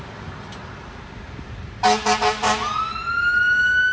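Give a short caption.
Fire engine siren wailing in a repeating cycle, rising quickly and falling slowly, broken by four rounds of air horn blasts, some of them several in quick succession.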